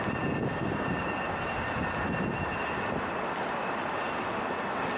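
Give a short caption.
Steady outdoor city background noise, an even rushing hiss with a faint constant high whine running through it.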